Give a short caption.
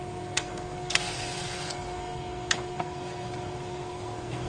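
Corded electric screwdriver whirring in short bursts as it backs out laptop bottom-cover screws, with clicks and taps of the bit, screws and plastic case between runs. A steady hum sits underneath.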